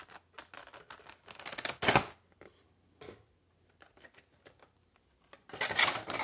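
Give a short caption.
Toy packaging being handled as an action figure is lifted out of its box: a run of small clicks and rustles.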